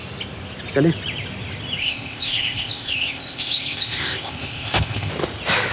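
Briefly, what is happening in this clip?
Small birds chirping and twittering, many short rising and falling calls overlapping throughout.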